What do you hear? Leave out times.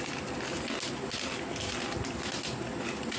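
Crunchy Jolochip Carolina Reaper chip being chewed: many irregular crisp crunches and crackles close to the microphone.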